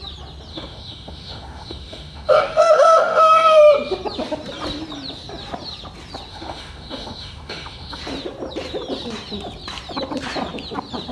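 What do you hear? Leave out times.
Game-breed rooster crowing.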